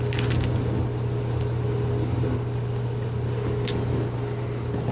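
A steady low mechanical hum holding one pitch, with a few faint, brief clicks about half a second in and again near four seconds.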